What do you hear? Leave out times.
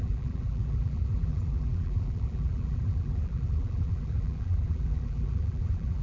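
Steady low road and engine rumble heard inside the cabin of a moving Ford Transit van.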